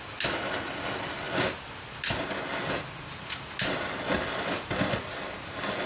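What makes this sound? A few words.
lighter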